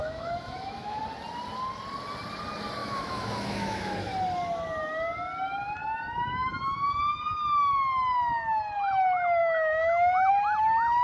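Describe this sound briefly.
Sirens of several fire engines on an emergency run: slow rising-and-falling wails overlap with stretches of fast yelping and a stepped two-tone hi-lo pattern.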